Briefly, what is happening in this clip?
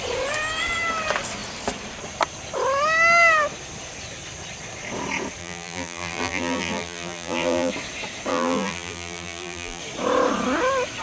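Domestic cat meowing.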